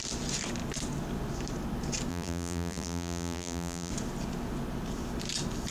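Short crinkles and clicks of baseball card packs and cards being handled by a gloved hand in the first second, then a faint steady low hum with a few light ticks, and another brief rustle near the end.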